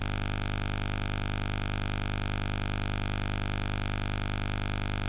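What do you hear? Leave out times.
Steady electrical hum and hiss with no programme sound: the soundtrack of the recording is missing.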